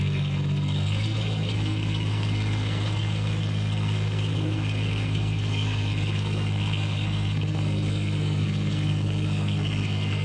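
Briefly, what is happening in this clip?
Boat engine running steadily with a low, even hum.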